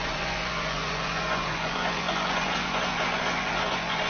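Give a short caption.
Corded power tool running steadily as it drills and cuts through a thick bulkhead to open an access hatch.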